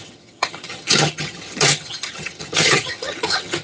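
Cardboard shipping box being opened by hand: several short, sharp ripping and scraping noises of cardboard, roughly a second apart.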